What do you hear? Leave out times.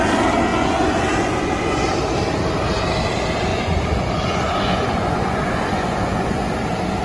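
A helicopter passes overhead.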